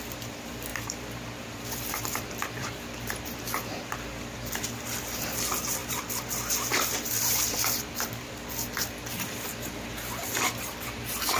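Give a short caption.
Oscillating lawn sprinkler spraying and pattering onto grass while two Australian shepherd dogs bite at the water jets.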